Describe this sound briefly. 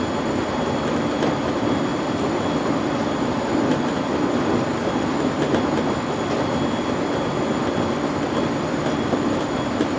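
JR East 701 series electric train running on the line between stations, heard inside its driving motor car: a steady rumble of wheels on rail with a faint, steady high whine over it.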